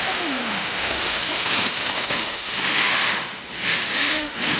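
Snowboard sliding over packed snow: a steady rushing scrape that swells in three short surges near the end.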